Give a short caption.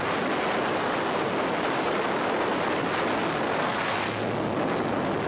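Loud, steady wind noise through the open door of a small jump aircraft in flight, mixed with the plane's engine.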